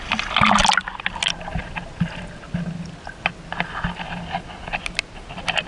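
A splash about half a second in as the camera goes under the water, then muffled underwater gurgling with scattered sharp clicks.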